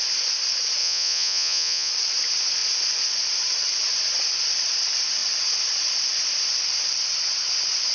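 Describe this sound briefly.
Flowing water running steadily in a constant hiss.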